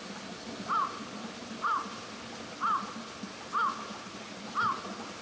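A bird calling, five short rising-and-falling notes evenly spaced about a second apart.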